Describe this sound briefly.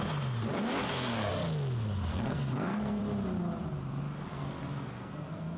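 Cars driving past on a city street, engines running.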